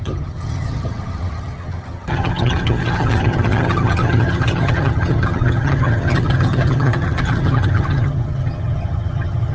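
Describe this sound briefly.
Heavy diesel engine working.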